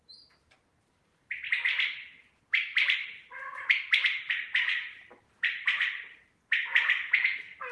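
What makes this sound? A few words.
quail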